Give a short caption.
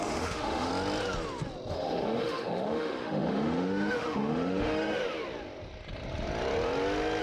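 Stihl BG55 hand-held leaf blower's two-stroke engine, running on a newly fitted aftermarket carburetor, revved up and down again and again on the throttle.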